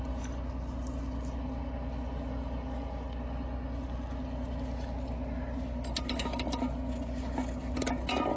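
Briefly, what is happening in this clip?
Steady low drone of a running vehicle hauling a load.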